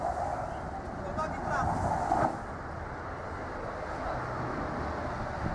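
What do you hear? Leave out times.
Steady road traffic noise, with a few short knocks and scrapes.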